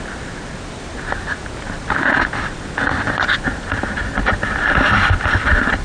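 Several short bursts of rustling and scraping with sharp clicks mixed in, the longest and loudest near the end: handling noise from the camera being moved about in the hand.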